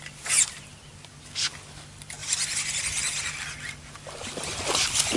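Fishing reel being cranked, giving a fast whirring, rattling sound in two spells, with a sharp click about half a second in.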